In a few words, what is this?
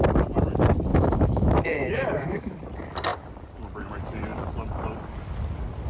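wind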